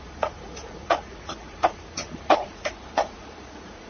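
Metal spoon tapping against the sides of a pressure cooker as rice and water are stirred: a run of light clicks, about two or three a second, slightly uneven.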